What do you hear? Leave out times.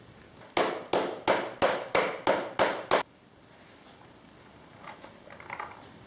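Hand tools working a leather shoe.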